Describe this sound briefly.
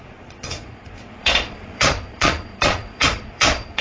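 Blacksmith's hand hammer striking hot steel held in tongs on an anvil, forging the ring end of a bottle opener.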